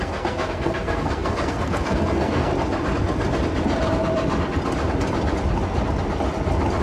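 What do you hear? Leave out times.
Narrow-gauge freight train behind a 2-8-2 steam locomotive, heard from an open wagon: steady rumble and clatter of steel wheels over the rails as the locomotive works ahead. A steady ringing note comes and goes several times.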